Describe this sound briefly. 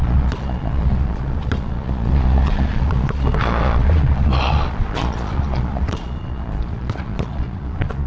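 Wind buffeting the microphone in a steady low rumble, with scattered sharp knocks of a Voit Super Dunk basketball bouncing on a hard outdoor court.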